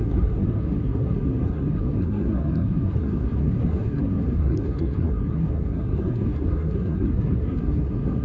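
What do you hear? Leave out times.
Airbus A320neo jet engines spooling up to takeoff thrust, heard from inside the cabin.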